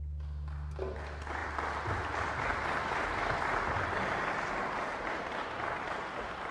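A low held chord from the string orchestra dies away, and audience applause breaks out about a second in and carries on.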